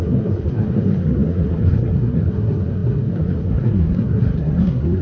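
San Francisco cable car rolling along its street rails, heard from on board: a loud, steady low rumble of wheels and running gear with faint scattered clicks.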